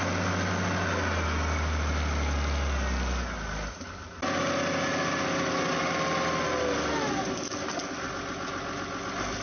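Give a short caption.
Agrifull 100DT tractor's diesel engine working hard under load as it pulls a five-shank subsoiler through the soil, its pitch shifting up and down.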